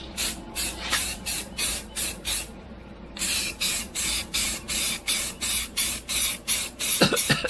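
Aerosol can of filler primer spraying in short hissing bursts, about three a second, with a brief pause about three seconds in.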